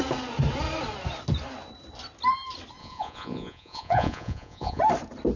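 An animal giving short, high, bending cries in scattered bursts, mixed with a few knocks.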